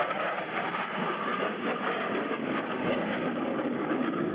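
Fighter jet flying a display pass, its jet engines making a loud, steady rushing noise.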